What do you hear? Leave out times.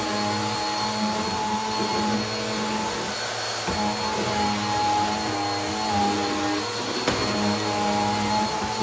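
Bagless upright vacuum cleaner running steadily as it is pushed back and forth over a bare hardwood floor, with a constant motor hum and a thin high whine.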